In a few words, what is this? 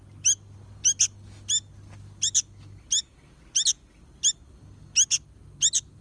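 bulbul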